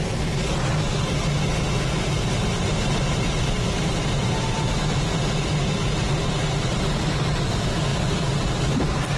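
Steady loud rushing noise with a low rumble inside a glider's cockpit, unbroken and unchanging.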